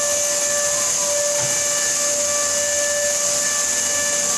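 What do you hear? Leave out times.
Robot vacuum cleaner running: a steady high whine over a constant hiss, with a faint knock now and then.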